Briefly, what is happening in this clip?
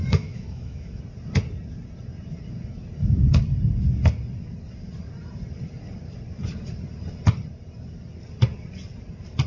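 A basketball bouncing and being shot at a hoop: a dozen or so sharp thumps at uneven intervals.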